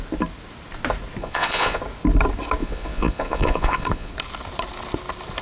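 Scattered clicks, taps and brief rustles of things being handled and shifted around, with a dull thump a little after one and a half seconds in.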